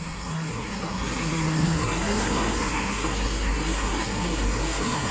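Steady mechanical rumble with a low hum, like an engine or traffic running in the background. It grows louder about a second in and then holds steady.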